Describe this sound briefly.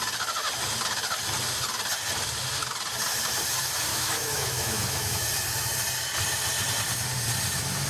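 Ford 300 cubic-inch inline-six fires up on a newly installed carburetor and runs steadily.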